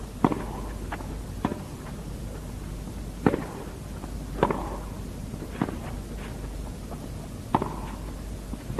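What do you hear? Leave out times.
Tennis ball struck back and forth with racquets in a long grass-court rally.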